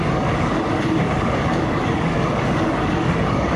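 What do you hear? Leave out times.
Railink airport electric multiple unit passing close by at speed, its wheels and carriages making a loud, steady rolling rumble.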